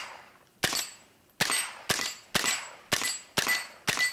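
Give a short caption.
AR-15-style semi-automatic rifle firing nine shots.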